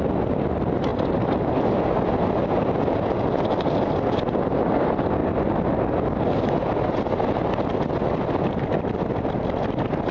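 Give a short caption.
Steady wind rushing over a head-mounted camera's microphone during descent under an open parachute canopy.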